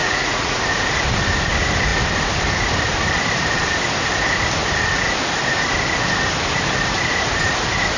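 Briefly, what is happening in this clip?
A cricket chirps in a steady, rapid pulse throughout, over a soft even hiss. Low rumbles of breeze on the microphone come and go in a few gusts, the strongest late on.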